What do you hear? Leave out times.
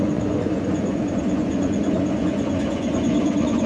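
ER9M eight-car electric train rolling past close by.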